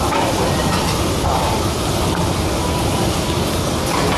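Food sizzling on a hot teppanyaki steel griddle, with metal spatulas clicking and scraping on the plate a few times. About four seconds in, a short louder burst of hissing as liquid poured from a bottle hits the hot plate.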